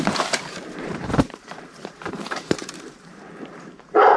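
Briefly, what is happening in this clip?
Crackling and snapping of twigs and branches brushed aside while moving through conifer undergrowth.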